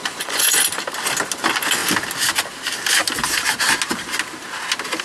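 Scattered small clicks and rattles of plastic as a hand works behind the loosened centre dash panel of a Honda Element, feeling for the hazard-light switch connector.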